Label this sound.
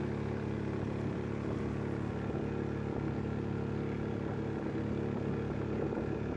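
outboard motor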